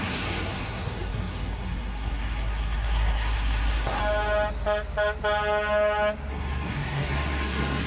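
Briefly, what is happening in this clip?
Heavy trucks driving past close by, their diesel engines rumbling.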